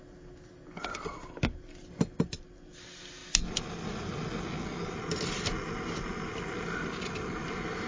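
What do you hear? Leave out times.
Jetboil canister stove: a few handling clicks.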